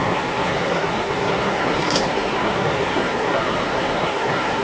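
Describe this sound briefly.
Steady room noise: an even low hiss with a faint hum, broken only by a few tiny clicks.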